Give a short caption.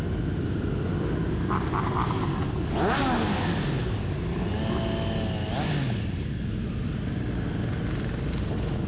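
Triumph Street Triple RS three-cylinder engine running steadily.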